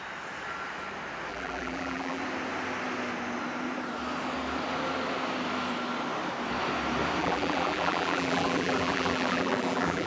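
Street traffic with a Sterling garbage truck's diesel engine approaching in a line of cars, growing louder as it nears, then passing close with a few sharp clanks from its body near the end.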